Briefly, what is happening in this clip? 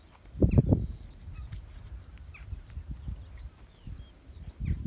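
Wind buffeting a handheld microphone.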